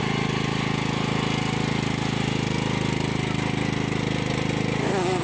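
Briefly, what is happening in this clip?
Motorized tracked all-terrain wheelchair driving through mud and water, its motor running as a steady drone with a fast pulsing underneath.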